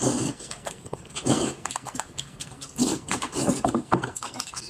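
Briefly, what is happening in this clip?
Close-miked eating sounds: slurping a drink from a glass cup and chewing and smacking on steamed buns, a quick irregular run of wet mouth noises.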